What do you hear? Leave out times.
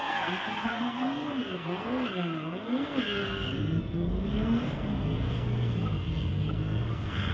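Mercedes W124 drift car's turbocharged OM606 straight-six diesel being driven hard in a drift, with its tyres skidding and smoking.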